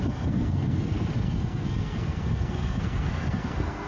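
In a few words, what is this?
traffic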